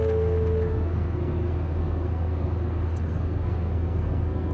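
Steady car-cabin road noise while driving through a road tunnel: a low drone of engine and tyres. In the first second and a half the last notes of a falling tone fade out.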